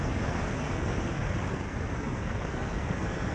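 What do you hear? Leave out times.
Steady driving noise of a car on a gravel road: tyre rumble on the gravel and wind buffeting the microphone, with no distinct engine note standing out.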